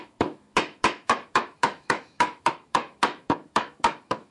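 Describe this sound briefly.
Rubber mallet striking a clamped panel of glued cedar strips.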